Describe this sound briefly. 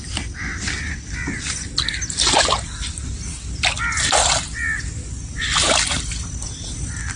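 Crows cawing in short repeated calls, with water sloshing and several sharp splashes as a boat pole is pushed through the shallows.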